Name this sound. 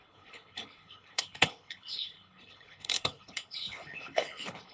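bird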